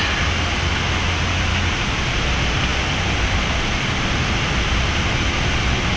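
Steady hiss of a Boeing 787-9's flight deck on the runway before the takeoff roll, with the aircraft's ventilation and engines at idle; a low hum under it fades about one and a half seconds in.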